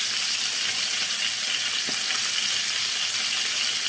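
Whole chicken frying in hot oil in a frying pan: a steady sizzle.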